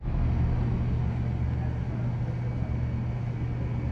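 A steady, low mechanical hum or rumble that sets in a moment after the start and holds even.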